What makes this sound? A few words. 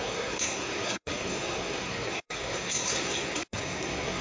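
plastic beads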